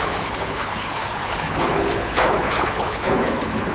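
Steady rain falling on a wet enclosure, with a few faint brief sounds between about two and three and a half seconds in.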